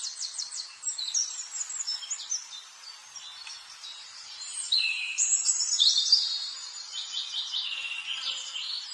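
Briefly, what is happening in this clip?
Songbird singing.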